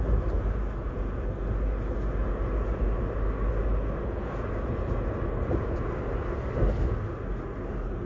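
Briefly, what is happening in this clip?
Steady low road and engine rumble of a car driving, heard from inside the cabin, with a few brief louder bumps along the way.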